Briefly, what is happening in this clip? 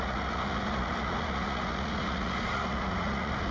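Motorcycle engine running steadily at cruising speed while riding, a constant-pitched hum under a hiss of wind and road noise.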